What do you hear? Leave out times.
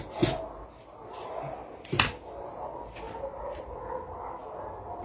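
A wooden curved pattern-drafting ruler being handled and laid on paper on a table.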